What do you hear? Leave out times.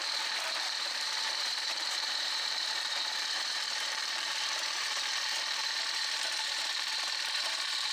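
Model jaw crusher and its conveyor belt's small electric motor running steadily, a mechanical whirr with the rasping grind of rock being crushed.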